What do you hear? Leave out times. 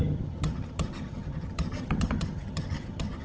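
Stylus writing on a tablet: a faint, irregular run of small taps and scratches as a phrase is handwritten.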